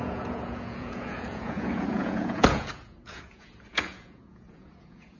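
Outdoor air-conditioner condenser unit running with a steady hum, then a door shuts with a loud bang about two and a half seconds in, cutting the hum off, followed by a lighter knock about a second later.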